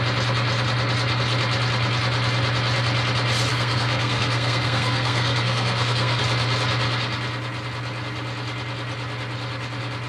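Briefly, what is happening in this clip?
Metal lathe running under power feed while a high-speed steel tool skims the copper commutator of an electric motor's armature, a steady machine hum.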